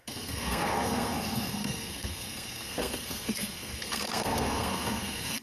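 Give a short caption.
Handling noises from household objects.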